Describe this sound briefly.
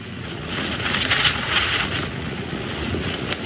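Skis carving turn after turn down an icy, hard-packed giant slalom course.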